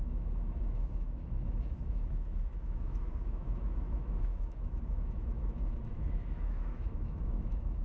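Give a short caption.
Car's engine and tyre road noise heard from inside the cabin while driving: a steady low rumble.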